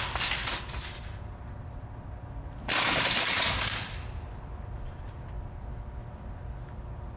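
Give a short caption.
Night ambience of crickets chirping steadily over a low hum, broken by several loud, noisy bursts.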